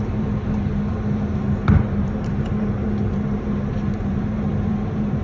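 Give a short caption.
Hands handling and placing paper and cardstock pieces on a scrapbook page: light rustling and small ticks over a steady low hum.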